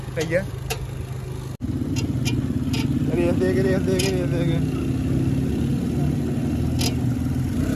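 Motorcycle engine running steadily while riding, heard from on the bike, with a momentary dropout about two seconds in.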